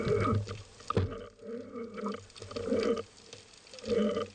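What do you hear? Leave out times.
Water churning and gurgling around an underwater camera that is moving with a diver's fin, with bubbling in uneven bursts.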